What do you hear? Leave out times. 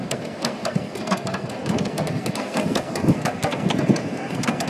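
Ride-on live-steam miniature locomotive running along the track with a steady clatter, its chime whistle sounding several notes at once.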